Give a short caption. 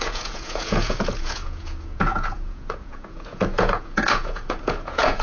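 Crinkling plastic wrap and cardboard trading-card boxes being handled and opened, with a few sharp taps and knocks as the boxes meet the table.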